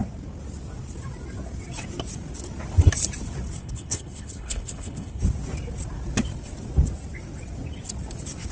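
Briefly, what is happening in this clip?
Fabric rustling with scattered light clicks and taps as a fabric panel's tube pocket is slid onto the tube of a backdrop stand.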